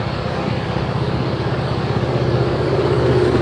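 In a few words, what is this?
freight train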